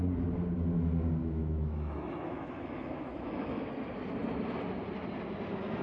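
Military turboprop formation flying over, a four-engine turboprop flanked by two twin-engine turboprops: a deep, steady propeller drone that sinks slightly in pitch as it passes. About two seconds in, the sound switches abruptly to the broad rushing noise of a formation of jet fighters flying past.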